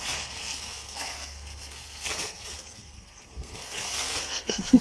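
A broom sweeping scattered grain and feathers across a floor, in repeated hissing, rustling strokes about once a second. A short burst of voice-like sound comes near the end.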